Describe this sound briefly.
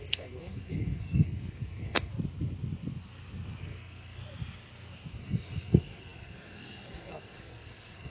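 Outdoor insect chorus: a steady, high-pitched pulsing trill from insects.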